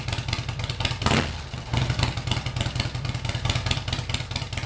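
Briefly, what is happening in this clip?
Harley-Davidson Twin Cam 88 V-twin of a 2003 Road King running at idle with an even, fast firing rhythm, freshly started after its fuel filter, fuel pressure regulator housing and fuel check valve were replaced.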